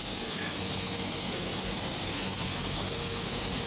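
Chopped onion and garlic frying in oil in a frying pan: a steady sizzle.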